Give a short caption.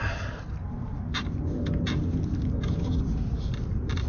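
Rubber evap hose being twisted and pulled off the plastic nipple of a leak detection pump on a charcoal canister: a run of small creaks and crackles.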